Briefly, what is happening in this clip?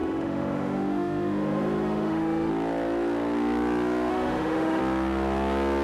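Honda CBR 125R's single-cylinder four-stroke engine running through a Dominator aftermarket exhaust silencer on a rear-wheel dyno, its pitch climbing slowly and steadily as the revs build in a dyno pull.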